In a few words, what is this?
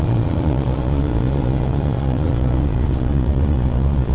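bus engine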